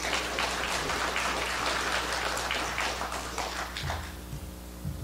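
Audience clapping faintly for about four seconds, then dying away; a few low thumps start near the end.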